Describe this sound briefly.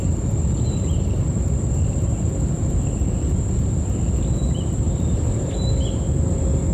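Outdoor ambience of insects singing in one steady, high-pitched drone over a low rumble, with a few short, high chirps scattered through.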